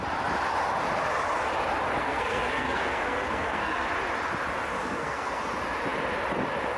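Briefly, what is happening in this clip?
Jet engines of an Airbus A380-800 passing close by on the runway.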